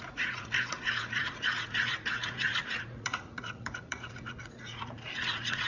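Metal spoon stirring a thick Bird's custard-powder paste around a glass bowl, scraping against the glass in quick repeated strokes, over a low steady hum.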